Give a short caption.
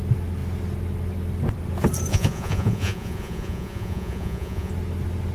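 Steady low hum of a car's running engine heard inside the cabin, with scattered clicks and soft knocks.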